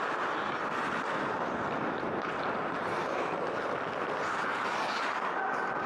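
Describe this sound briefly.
Ice hockey game ambience on an indoor rink: a steady scraping rush of skates on the ice, broken by a few sharp knocks, about three in all.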